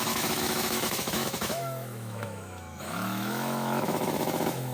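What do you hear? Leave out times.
Off-road 4x4 engine revving up and down, its pitch falling and rising several times.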